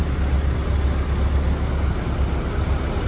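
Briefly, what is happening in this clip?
The engine of a 1989 International 1754 dump truck idling steadily with a deep, even rumble.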